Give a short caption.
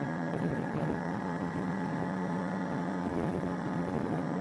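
Quad (ATV) engine running steadily while riding.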